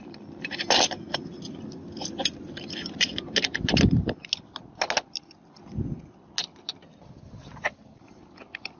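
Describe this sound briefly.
Metal parts of an electric drill's motor clinking and knocking as the field coil stator is handled and fitted into its housing: an irregular scatter of sharp clicks and taps.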